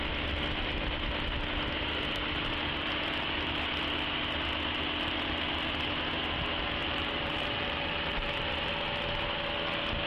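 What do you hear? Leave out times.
Nissan Sentra's four-cylinder engine idling steadily, heard up close in the open engine bay, with a steady high hiss over it.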